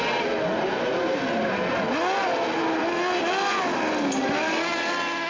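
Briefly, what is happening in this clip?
Several carcross buggies' high-revving motorcycle engines racing on a dirt circuit. Their pitch rises and falls through gear changes and throttle lifts, and the engines overlap.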